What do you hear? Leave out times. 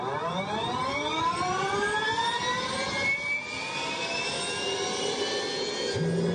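Jet turbofan engine spooling up.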